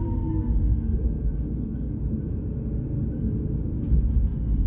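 GT8N tram running along the track, a steady low rumble, with a brief whine falling in pitch at the start.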